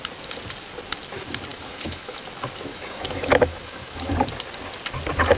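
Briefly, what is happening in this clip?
Underwater recording.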